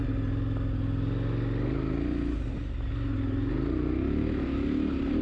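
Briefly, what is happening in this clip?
KTM 1090 Adventure's V-twin engine pulling the bike up a dirt trail climb.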